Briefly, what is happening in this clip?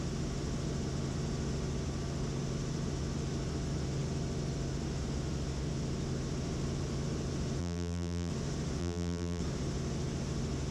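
Helicopter in steady flight heard from inside the cabin: engine and rotor running with a constant low drone and an even hiss above it, unchanging throughout.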